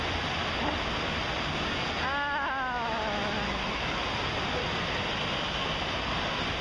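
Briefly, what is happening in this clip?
Steady rushing water noise of an indoor pool hall.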